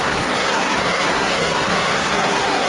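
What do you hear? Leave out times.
Heavy rain pouring down in a steady, dense hiss.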